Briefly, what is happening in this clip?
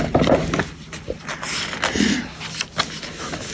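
Pages of a hardcover picture book being turned and handled: a soft rustling and swishing of paper.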